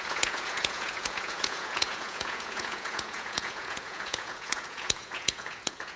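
Audience applauding, with a few louder single claps standing out from the dense clapping; it dies away near the end.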